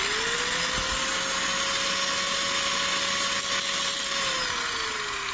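Angle grinder with a cut-off wheel spinning up and cutting through a steel brake pedal, a loud metal-cutting hiss over a steady motor whine. The whine sinks in pitch over the last second and a half or so.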